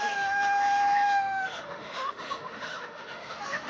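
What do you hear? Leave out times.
A large flock of hens and roosters clucking and squawking over one another without pause, with a rooster crowing.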